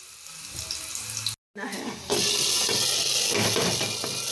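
Hot mustard-oil tempering with fried garlic poured into a pot of cooked greens, sizzling loudly as it hits: a sudden hiss about halfway through that carries on, with a few clinks of the metal pan.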